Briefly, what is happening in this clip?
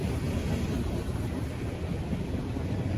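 Cars of a CSX manifest freight train, here a string of gondolas, rolling past on the track. The steel wheels on the rails make a loud, steady, deep noise.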